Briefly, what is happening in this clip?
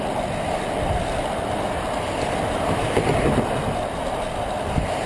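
Highway traffic passing in the next lane, tyre and engine noise mixed with steady wind rush on the microphone.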